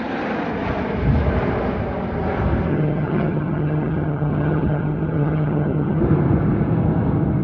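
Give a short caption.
Formation of BAE Hawk T1 jet trainers flying past with their jet engines running.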